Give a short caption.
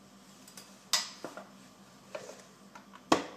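Electric hand mixer creaming butter and powdered sugar in a bowl.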